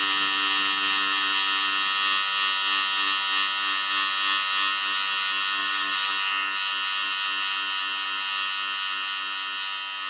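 Electric hair clipper running steadily with a continuous buzz as it cuts close-cropped hair on the scalp, easing slightly in level near the end.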